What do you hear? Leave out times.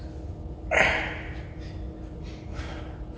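A man breathing hard under strain while curling heavy dumbbells.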